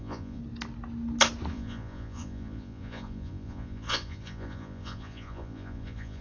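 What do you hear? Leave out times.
Gummy candy being chewed with open-mouthed smacking: wet lip and tongue clicks scattered irregularly, a few of them much louder and sharper. A faint low hum runs underneath and swells now and then.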